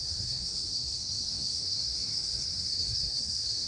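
Steady high-pitched chorus of crickets, with a low rumble of wind on the microphone.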